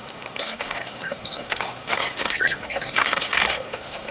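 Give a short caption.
African wild dog pups squealing and twittering in a chorus of short, high-pitched calls as they mob an adult, begging it to regurgitate food.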